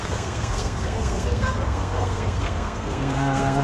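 Steady low outdoor rumble, with a man's long, level-pitched hesitation 'uhh' held for most of a second near the end.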